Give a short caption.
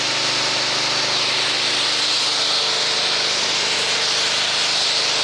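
Pressure washer running steadily while its spray hisses against a car's paint, rinsing off foamed car soap.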